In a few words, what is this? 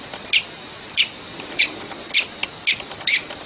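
bird chick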